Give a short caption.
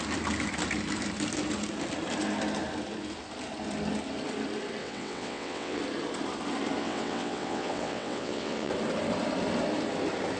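N-scale Minitrix E 144 model electric locomotive hauling a freight train: the small motor whirs and the wagon wheels rattle on the track under a steady low hum.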